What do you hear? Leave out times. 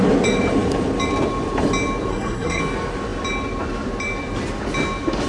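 Passing DM&IR diesel locomotive: its engine rumbles loudly.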